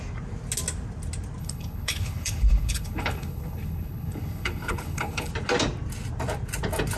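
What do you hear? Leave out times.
Irregular metallic clicks and clinks of a wrench on the fittings of an old rear brake line as it is loosened and worked free.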